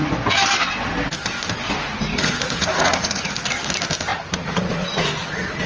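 Stick-welding arc on steel angle iron, crackling and sputtering. The crackle is densest for about two seconds, from about two and a half seconds in, with shorter bursts before it.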